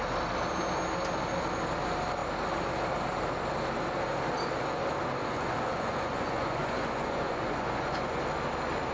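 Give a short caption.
John Deere tractor engine running steadily.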